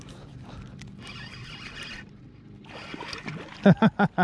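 A hooked crappie splashing and thrashing at the water's surface beside the boat as it is reeled in, then four quick, loud thumps near the end.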